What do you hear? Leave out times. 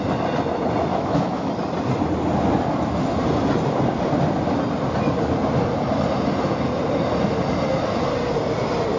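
Autorack freight cars rolling steadily past, their steel wheels clacking and rumbling over the rails in an unbroken stream.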